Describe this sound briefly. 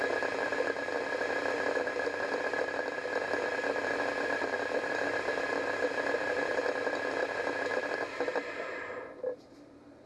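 Prototrak lathe spindle running, with the locking collar of the Jacobs rubber-flex collet chuck rattling as it spins.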